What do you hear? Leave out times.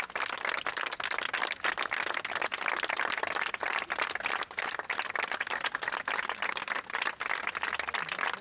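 A small crowd applauding: many hands clapping in a dense, steady patter.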